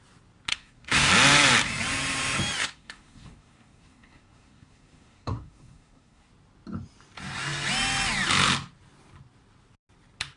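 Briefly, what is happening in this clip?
Cordless drill boring into a thick aluminium plate in three short runs, its motor whining up to speed and easing off each time. A brief knock comes shortly before each run.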